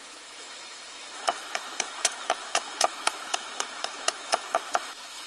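Cleaver chopping garlic cloves on a wooden chopping board: a run of about fifteen sharp, even chops, roughly four a second, starting a little under one and a half seconds in and stopping about a second before the end.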